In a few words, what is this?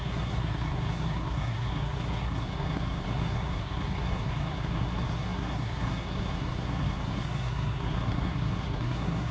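pressure washer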